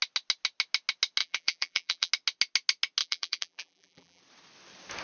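Hammer tapping a timber crossbeam down onto its post to seat the notched joint: a quick, even run of sharp taps, about eight a second, that stops about three and a half seconds in.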